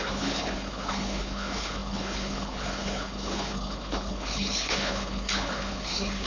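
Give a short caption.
Metal spoon scraping and clinking against the inside of an enamel pot while stirring milk curdling with yogurt into paneer, with about seven sharper knocks of the spoon on the pot.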